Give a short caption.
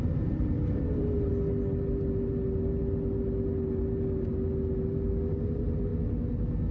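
Airbus A319 jet engines at takeoff thrust, heard from inside the cabin, over a heavy runway rumble from the wheels.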